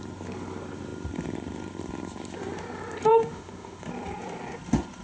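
Kitten purring faintly, with a brief pitched squeak about three seconds in and a soft tap near the end.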